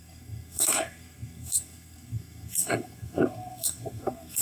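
Scattered clicks at a computer, a handful of short sharp clicks roughly a second apart.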